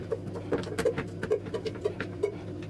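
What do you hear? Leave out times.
Food handling on a baking tray.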